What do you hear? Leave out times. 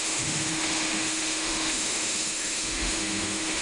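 Steady hiss and hum of factory machinery around a silicone compression-moulding press, with a few light knocks.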